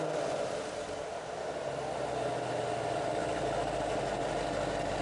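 C7 Chevrolet Corvette's 6.2-litre V8 idling through Granatelli long-tube headers and X-pipe, exhaust in track mode. A deeper low drone joins about one and a half seconds in.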